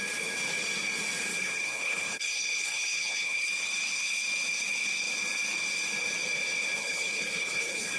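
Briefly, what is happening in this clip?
Dassault Rafale's twin Snecma M88 turbofans running at low taxi power: a loud, steady high-pitched whine.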